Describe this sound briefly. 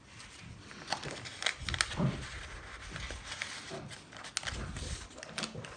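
Pages and paper inserts of a handmade junk journal being handled and flipped: irregular rustling, crinkling and scraping of paper.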